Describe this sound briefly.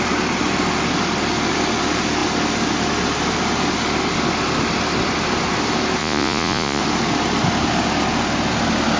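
New Payne central air conditioner condenser unit running: its top fan blowing steadily with a low hum underneath.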